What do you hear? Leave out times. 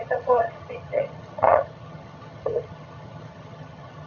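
Speech received over an amateur radio repeater link, with the thin, narrow sound of radio audio from a transceiver's loudspeaker and a steady low hum underneath.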